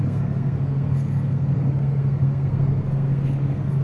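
Steady low hum, even in level, with no distinct knocks or clicks.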